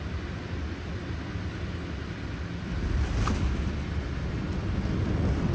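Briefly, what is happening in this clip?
Boeing 787-8 airliner landing, heard from inside the cabin.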